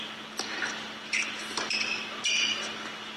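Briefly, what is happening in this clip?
Tennis rally.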